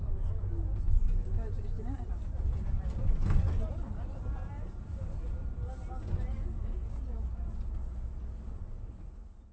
Agn s at work Alsace-Lorraine RadioFreeRobots